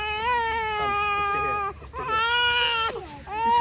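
A young child crying in long, drawn-out wails, with a short break for breath about halfway through and another just before the end.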